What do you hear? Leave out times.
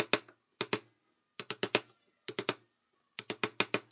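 Wooden mallet striking a steel chisel, chopping a square mortise into wood.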